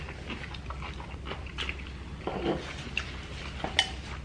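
Close-miked chewing and mouth sounds of people eating, with scattered small wet clicks and smacks and one sharp click about four seconds in.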